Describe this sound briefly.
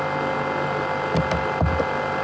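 ASUS X543UA laptop's cooling fan running with a steady whine of several tones, with irregular short clicks and knocks heard over it.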